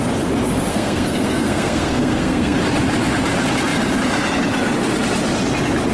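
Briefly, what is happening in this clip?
A fast CSX double-stack intermodal freight train's cars passing close by: the steel wheels run on the rails in a steady, loud rumble that does not let up.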